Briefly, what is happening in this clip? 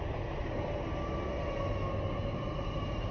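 Diesel-hauled container freight train passing close by.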